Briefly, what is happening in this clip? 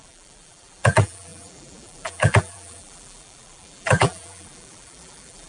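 Computer mouse clicks: a handful of sharp clicks, mostly in quick pairs, with quiet between them, from working a computer to start screen sharing.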